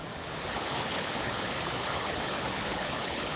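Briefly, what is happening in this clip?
Mountain stream rushing over rocks, a steady loud rush of water.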